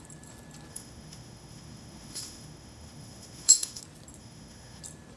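A cat and a small dog play-fighting on pavement, with light jingling and clinks from a collar tag over a steady background hiss. Scattered clicks through the scuffle, the loudest a sharp clink about three and a half seconds in.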